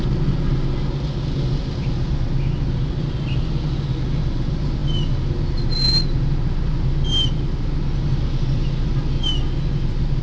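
Steady low rumble of idling car and passing motorbike traffic, heard from inside a stopped car, with several short high chirps over it.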